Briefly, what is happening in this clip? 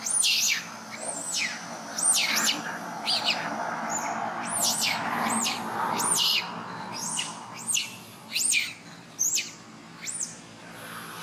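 Long-tailed macaque screaming.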